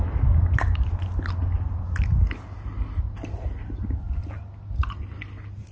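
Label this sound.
chewing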